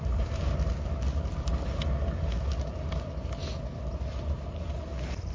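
Kick scooter's small wheels rolling over rough, cracked asphalt: a steady low rumble with a constant hum, broken by occasional short clicks and rattles.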